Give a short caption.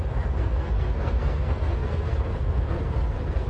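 Freight train of coal cars rolling past, steel wheels running steadily on the rails.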